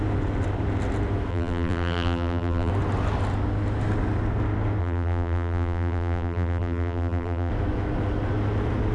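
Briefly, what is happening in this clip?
Motorbike running steadily at cruising speed: an even engine hum under a constant rush of wind and road noise.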